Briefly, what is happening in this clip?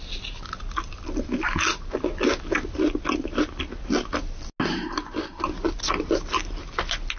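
Close-miked eating of crisp fried fast food: repeated crunchy bites and chewing, with sharp crackles of breading between softer wet mouth sounds.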